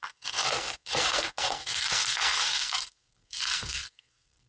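Plastic bubble wrap packaging crumpled and handled, crinkling in about five bursts with short gaps, the longest lasting about a second and a half.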